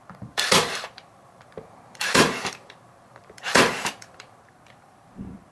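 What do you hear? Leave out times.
Milwaukee M12 cordless 3/8-inch crown stapler (2447-20) firing staples through a thick, rubbery sheet into wood.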